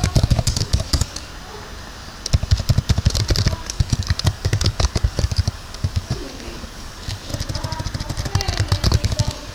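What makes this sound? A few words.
computer keyboard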